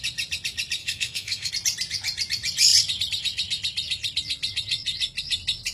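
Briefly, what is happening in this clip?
Lovebird 'ngekek'.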